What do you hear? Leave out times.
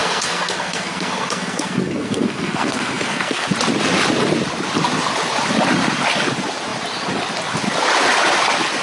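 Surf washing on the shore, with wind on the microphone.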